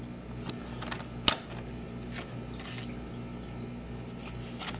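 A few light taps and clicks from a Square One Star Prism puzzle and playing cards being handled and set down on a table, the sharpest about one and a half seconds in.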